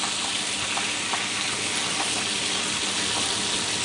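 Pieces of grouper steadily sizzling in hot olive oil with garlic in a frying pan, with a few light taps of a spatula as the fish is turned.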